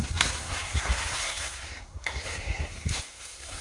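Tall green crop rustling and swishing under footsteps as someone wades through it, with wind rumbling on the microphone.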